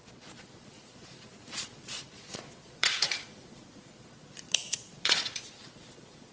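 Small scissors picked up and snipping: a series of short, sharp clicks and snips, the loudest cluster about three seconds in and more about four and a half to five seconds in.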